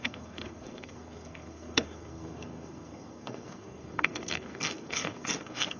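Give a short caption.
Hand socket ratchet clicking in quick runs as a bolt is turned, with scattered single clicks of metal handling in between.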